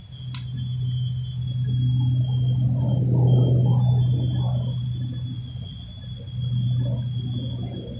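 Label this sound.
insects, aircraft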